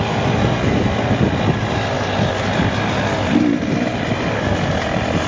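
KTM 300 TPI two-stroke dirt bike engine running and revving up and down while riding a single-track trail.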